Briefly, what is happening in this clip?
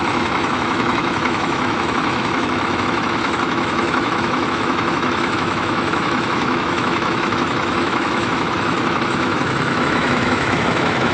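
Heavy diesel truck engine idling steadily.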